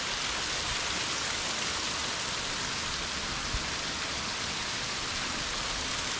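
Waterfall roaring: a steady, even rush of falling water. A single brief low thump about three and a half seconds in.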